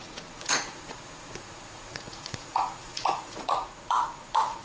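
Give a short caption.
African grey parrot making a repeated popping click, each a sharp click with a short dipping tone, like a water-drop plop.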